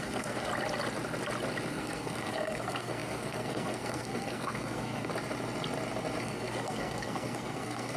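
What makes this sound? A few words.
water dispenser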